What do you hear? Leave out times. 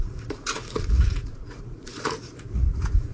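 Fabric and sewing trim being handled and rearranged on a table: rustling and crinkling in spells, with a few soft knocks.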